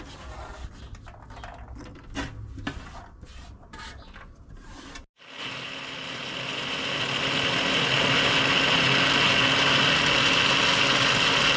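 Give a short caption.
A plastic bowl scraping and knocking on a perforated aluminium tray as pomegranate arils are scooped up, a long run of sharp clicks and scrapes.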